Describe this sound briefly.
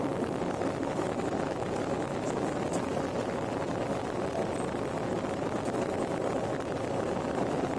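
Steady cabin noise of a jet airliner climbing after takeoff: engine and airflow noise heard from inside the passenger cabin, an even hum that does not change.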